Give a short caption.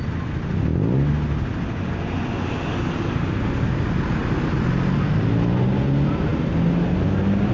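Motorbike engine running at low speed in slow traffic, its pitch rising and falling as it speeds up and eases off, with road noise.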